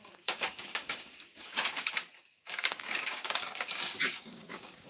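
Sheltie puppies' paws and claws clicking and scrabbling on wooden deck boards as they scamper and play. The sound comes in two busy stretches with a brief pause about two seconds in.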